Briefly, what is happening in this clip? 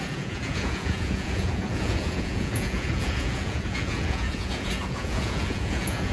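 Freight train's open-top rock cars rolling past: a steady low rumble of steel wheels on rail with clicks and clanks from the wheels and couplers.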